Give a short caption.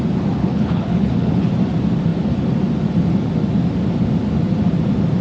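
A Sydney Trains Millennium (M set) electric double-deck train heard from inside the carriage while under way: a steady low rumble of wheels and running gear.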